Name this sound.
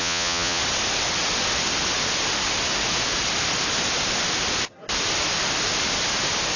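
static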